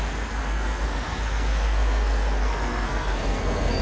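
MBTA commuter train passing directly below, its diesel locomotive's engine giving a heavy low rumble that swells as it comes underneath, mixed with steady highway traffic noise. A short high-pitched squeal comes right at the end.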